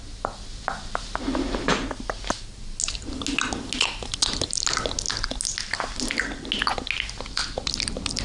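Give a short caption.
Close-up wet mouth sounds into an ASMR microphone: rapid sharp clicks and smacks of tongue and lips, in bursts with short pauses.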